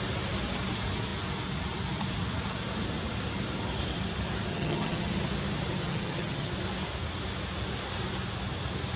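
Steady outdoor background noise: an even rushing hiss over a low hum, with a few faint short high chirps scattered through it.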